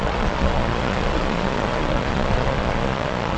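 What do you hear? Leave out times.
Steady rush of flowing river water.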